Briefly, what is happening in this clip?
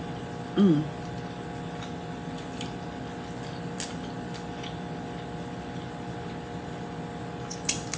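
Boiled crawfish shells peeled by hand.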